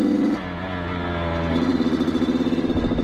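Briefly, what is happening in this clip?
Dirt bike engine heard from the rider's helmet.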